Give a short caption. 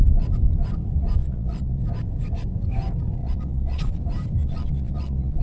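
Handling noise: irregular scratchy clicks and rubbing over a low rumble as the rifle scope is panned.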